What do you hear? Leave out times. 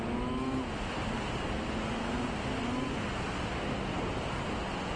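Speedwerx-supercharged Arctic Cat M8000 snowmobile's two-stroke twin engine running under throttle, loud and steady, its pitch rising and falling as the rider accelerates and eases off.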